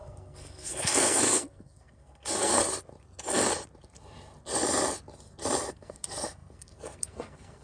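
A person slurping ramen noodles in six loud, short noisy pulls, then a few faint clicks near the end.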